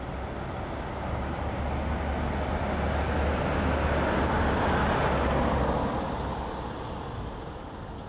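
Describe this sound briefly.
A car drives along a street and passes close by.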